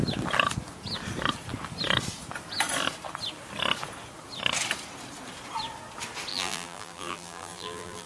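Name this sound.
pig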